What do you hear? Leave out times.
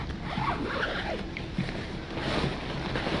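River water sloshing and splashing, with scattered sharp knocks.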